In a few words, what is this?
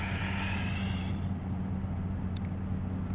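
truck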